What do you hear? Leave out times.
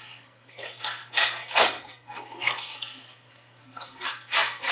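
Panini Prizm trading card packs being torn open, their wrappers crinkling, and the cards shuffled and slapped against each other in irregular bursts.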